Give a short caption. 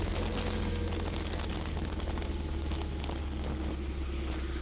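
Motorway riding noise among a large group of motorcycles: a steady low engine and road drone, with engine notes gliding up and down as the bikes change speed.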